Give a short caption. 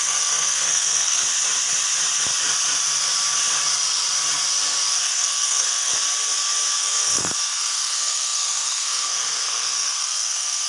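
Angle grinder fitted with an abrasive disc running steadily against the flat of a rusty steel cleaver blade, sanding off the rust.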